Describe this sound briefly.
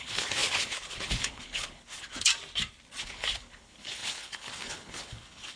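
Irregular rustling, scraping and crinkling as dirt is wiped off the outside of an electrolytic capacitor.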